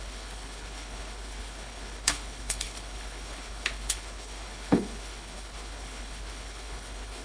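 Plastic clicks from fingernails and fingertips working at the back and side edge of a white Samsung Galaxy Tab E tablet while it is handled: several sharp clicks, then a duller knock about four and a half seconds in.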